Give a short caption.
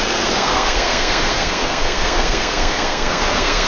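Ocean surf breaking and washing over a rocky shore as a steady rush of noise, with wind rumbling on the microphone.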